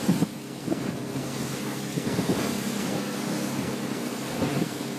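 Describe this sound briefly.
Speedboat's engine running at speed with a steady drone, under the rush of water along the hull and wind buffeting the microphone, with irregular knocks as the hull hits the waves.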